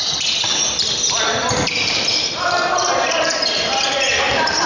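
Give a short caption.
Basketball game in a sports hall: the ball bouncing on the court among short impacts, with players' voices calling and shouting throughout.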